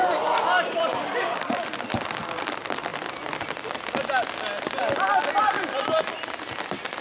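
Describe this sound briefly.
Football players shouting and calling to each other on the pitch, with scattered sharp clicks and knocks.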